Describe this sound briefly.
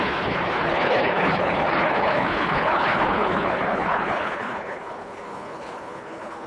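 Jet airliner passing close by, its engines loud.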